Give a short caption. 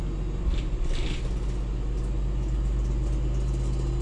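Inside a Solaris Urbino 8.9 LE city bus under way: its Cummins ISB6.7 inline-six diesel rumbles low while the bus pulls along, with a wavering whine over it and an occasional rattle from the cabin.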